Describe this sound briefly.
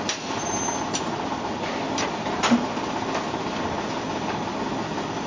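Steady background hum and bustle of a covered market, with a few sharp clicks and clinks scattered through.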